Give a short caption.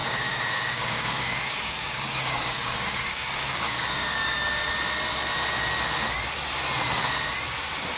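Electric wet core drill running as its bit cuts through rebar-reinforced concrete, water cooling the cut.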